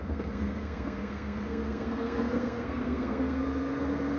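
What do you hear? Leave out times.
Electric bike's hub motor whining steadily under low wind rumble on the microphone.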